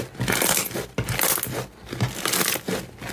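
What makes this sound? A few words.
slime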